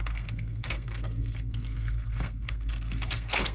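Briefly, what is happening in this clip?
Paper being handled, torn and pressed down as a cut-out piece is pasted into a journal: scattered crinkles, rips and light taps.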